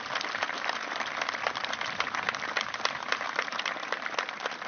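Audience applauding, many hands clapping steadily as a dense patter of claps.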